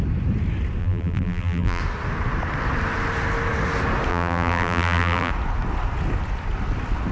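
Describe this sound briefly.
Wind buffeting the microphone of a bike-mounted action camera while riding on a rain-soaked road, a steady rumble.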